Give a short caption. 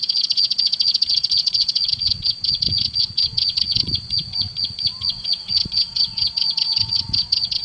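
Bird call played back as a trapping lure.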